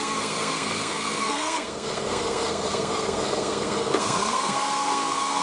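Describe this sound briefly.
Pneumatic random-orbital (DA) sander running on body filler over a truck's wheel arch: an air hiss with a whine that wavers up and down in pitch.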